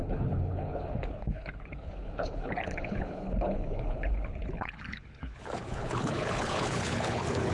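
Muffled underwater sound beside a boat's hull: scattered clicks and knocks over a low rumble. About five and a half seconds in, a steady rushing hiss of sea water and wind takes over.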